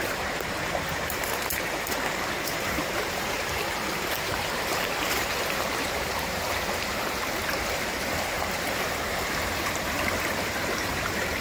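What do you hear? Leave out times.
Small mountain river babbling steadily over rocks, a constant rush of water.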